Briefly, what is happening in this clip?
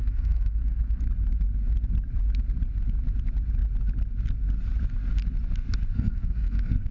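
Steady low rumble of wind buffeting and road noise from a vehicle driving a wet gravel dirt road, picked up by an outside-mounted camera.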